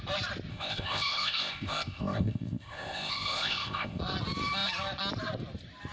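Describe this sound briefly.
Several large white domestic ducks calling loudly, with many rapid, overlapping calls in runs broken by brief pauses.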